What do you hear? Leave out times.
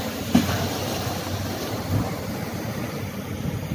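Sea waves washing and breaking on the shore.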